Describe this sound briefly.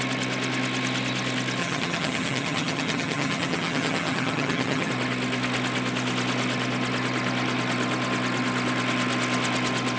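DJI Mavic Pro quadcopter's motors and propellers buzzing steadily as it comes in to land.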